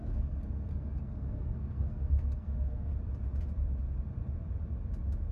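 Steady low rumble of a moving road vehicle heard from inside the cabin: engine and tyre noise, with a few faint ticks.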